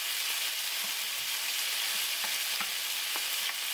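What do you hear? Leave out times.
Rice frying in oil in a stainless steel skillet, sizzling steadily as a tomato-based sauce is poured in and stirred with a wooden spoon.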